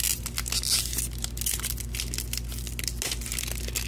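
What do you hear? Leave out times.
Thin plastic packaging crinkling and tearing as it is worked off a small clear plastic box by hand.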